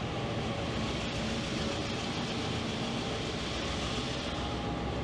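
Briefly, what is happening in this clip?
Diesel locomotives of a ballast works train, including a T-class, running in a steady drone as the loaded wagons roll slowly past.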